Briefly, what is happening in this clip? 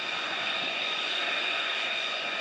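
Jet engines of F-35 fighters taxiing on a flight line: a steady high whine with several held tones over a rushing hiss.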